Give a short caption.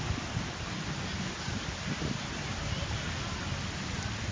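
Steady rushing and splashing of large outdoor fountains.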